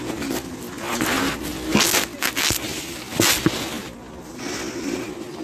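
Handling noise: a few sharp rustles and clicks, in a cluster about two seconds in and again about three and a half seconds in, over a steady background hum.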